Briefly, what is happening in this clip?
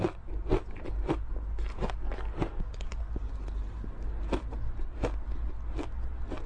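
Close-miked chewing of soft, powdery shaved ice.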